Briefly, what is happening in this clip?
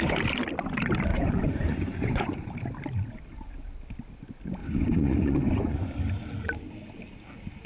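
Scuba diver breathing through a regulator underwater.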